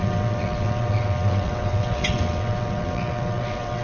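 Electric hair clippers running steadily with a even buzz while cutting a boy's hair for a taper, with one short click about two seconds in.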